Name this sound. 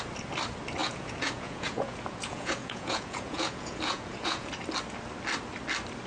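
chewing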